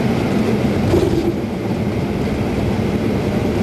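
Jet airliner rolling out on the runway just after touchdown, heard from the cockpit: a loud, steady rumble of engines and the aircraft running along the runway.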